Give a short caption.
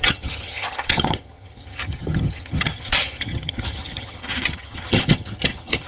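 Rusty diecast Ferrari F50 model car being taken apart by hand: scattered sharp clicks, knocks and rattles of its metal and plastic parts, with scratchy rubbing as pieces are pried loose.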